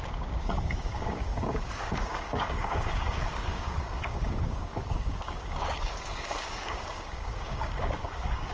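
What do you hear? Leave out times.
Wind buffeting the microphone over choppy open ocean, with water sloshing and slapping around a kayak and scattered small knocks and splashes.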